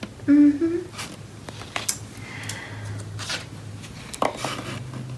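Oracle cards being handled: a few short scrapes and taps of card stock as one card is put aside and the next picked up, with a brief hum of voice about half a second in, over a faint low steady hum.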